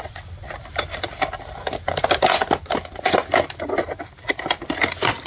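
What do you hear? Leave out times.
Hard clear plastic packaging clicking and crinkling in the hands as a broadhead is worked out of its box, in irregular sharp clicks with a few louder snaps.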